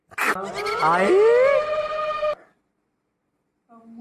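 A person's loud wordless vocal outburst, starting sharply and rising in pitch, lasting about two seconds before cutting off suddenly.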